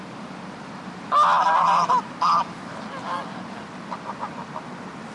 Ardfinnan, Co. Tipperary, Ireland - Swans at Ardfinnan
Swans at Ardfinnan, Tipperary